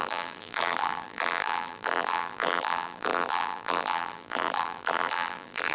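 Ping-pong rally on a dining table, with the ball clicking against the tabletop and the paddles in a steady back-and-forth. The clicks come about three a second, often in close pairs of bounce and hit.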